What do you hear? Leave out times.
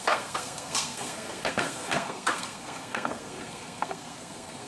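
Dishes and utensils clattering: a string of irregular sharp knocks and clinks.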